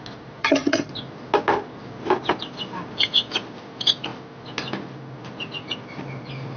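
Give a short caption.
Clinks and knocks of a spoon, tin and dishes being handled.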